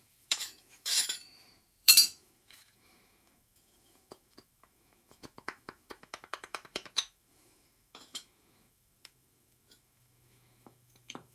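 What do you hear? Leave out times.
Metal clinks, knocks and scrapes of a lawn tractor mower deck spindle being taken apart by hand, its pulley coming off the shaft. The strikes come irregularly and some ring briefly.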